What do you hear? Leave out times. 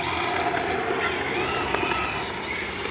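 Electric motor of a 1/10-scale RC drift car whining up and down with the throttle as it drifts figure eights on asphalt, with tyre scrub underneath.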